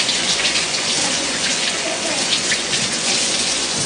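Kitchen tap running, with water splashing over hands being washed in the sink; the water is shut off abruptly near the end.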